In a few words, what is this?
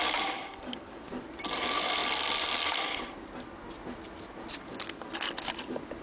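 sewing machine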